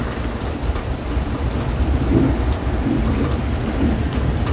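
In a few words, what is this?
thunderstorm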